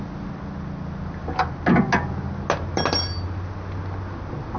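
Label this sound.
wrench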